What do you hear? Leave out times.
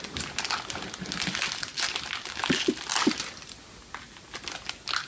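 Crinkling and crackling of a sealed plastic candy wrapper being bitten and twisted by hand in a struggle to tear it open.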